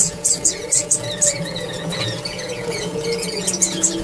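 Wood glue squeezed from a plastic squeeze bottle along a joint: a run of short, hissy squirts and splutters from the nozzle, densest in the first second and a half, then fainter. A faint steady low hum sits underneath.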